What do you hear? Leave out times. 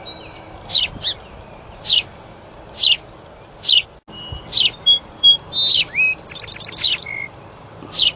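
Bird chirping.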